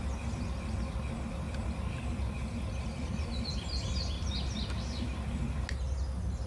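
A single sharp click of the electric spinning wheel's speed-controller switch being flicked, a little over five and a half seconds in. Before it, faint outdoor background with birds chirping for a second or so in the middle.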